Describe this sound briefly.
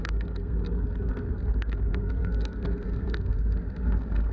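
Strong wind buffeting a bicycle-mounted camera's microphone as the bike rides along a wet path, a heavy low rumble with a steady hum under it. Scattered sharp ticks of rain striking the camera throughout.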